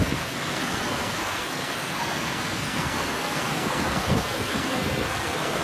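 Steady rushing noise of wind and sea water on an outdoor microphone, with a couple of soft low wind buffets.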